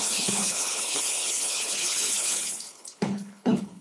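Bathroom sink tap running, its stream splashing over a plastic shampoo bottle held under it to rinse off foam. The flow stops abruptly about three seconds in.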